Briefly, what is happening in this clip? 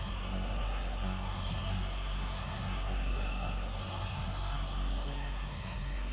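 Lamborghini 874-90 Turbo tractor's diesel engine running steadily under load while pulling a reversible plough through the soil.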